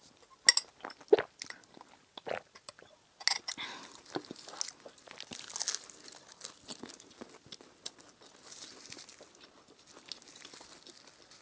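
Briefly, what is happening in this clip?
Close-miked crunching and chewing of a flaky sesame-topped pastry.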